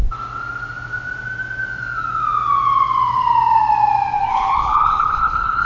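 A siren wailing: one long tone that slowly slides down in pitch and then climbs back up again about two thirds of the way through.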